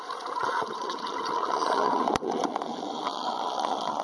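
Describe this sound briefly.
Underwater noise recorded by a waterproof compact camera on a scuba dive: a steady rush of water with several louder surges of a diver's exhaled bubbles.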